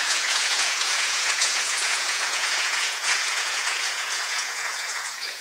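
Audience applauding: a steady round of clapping that tapers off near the end.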